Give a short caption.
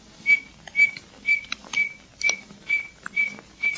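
Whistled quail (codorna) call.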